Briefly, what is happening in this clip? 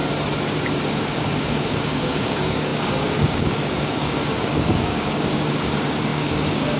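Steady hiss of water running down a model railroad layout's scenery waterfall, with a low steady hum underneath.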